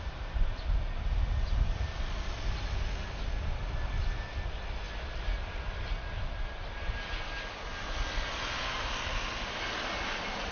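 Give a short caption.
Airbus A320-216's CFM56 jet engines on landing approach.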